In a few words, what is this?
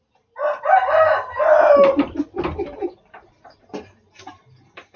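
rooster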